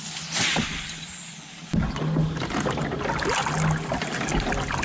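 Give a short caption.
Fishing kayak moving through calm water: water swishes and laps along the plastic hull.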